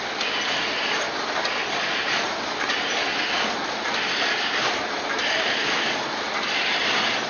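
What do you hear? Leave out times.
Chirag lined carton packing machine running.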